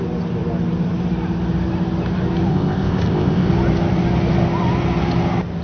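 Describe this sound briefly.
A boat engine running steadily, a low even drone over wind and water noise.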